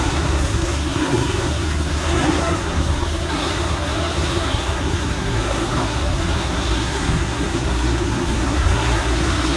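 Small FPV racing quadcopter's electric motors and propellers whining steadily in flight. The pitch rises and falls as the throttle is worked, most noticeably two or two and a half seconds in.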